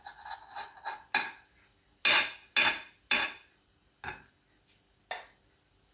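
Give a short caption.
A metal spoon clinking against a stainless steel bowl and a ceramic plate as rice is spooned out: a run of light taps.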